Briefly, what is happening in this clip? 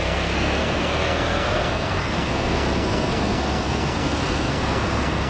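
KTM 1290 Super Adventure's V-twin engine running on the move under a steady rush of wind and road noise.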